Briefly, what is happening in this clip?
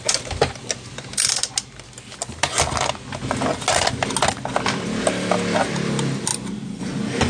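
Scattered clicks, taps and small rattles of an amplifier board, its wires and hand tools being handled on a workbench.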